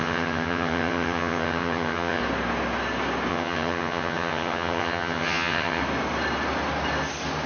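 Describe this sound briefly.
GE P42 diesel locomotive and its passenger train pulling slowly out over station switches.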